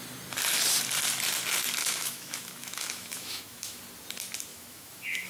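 Plastic instant-noodle packet (Indofood Soto Padang) crinkling as it is handled and turned over in the hand: a dense stretch of crackling from about half a second in, then scattered crackles.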